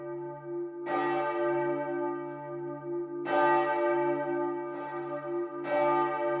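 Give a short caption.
Bronze church bells of Bremen's St. Petri Cathedral swinging and ringing, each stroke leaving a long ring over a steady low hum.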